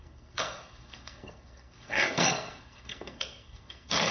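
Steel tire irons clanking against a motorcycle wheel rim and against each other as a tire bead is levered on. There are about four separate metallic knocks, the loudest near the end.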